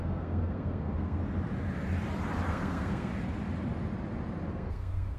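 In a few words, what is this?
car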